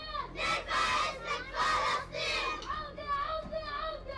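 A group of children chanting Arabic slogans in rhythmic unison, a boy calling out through cupped hands and the group shouting back; near the end the chant is "Return! Return! Return!".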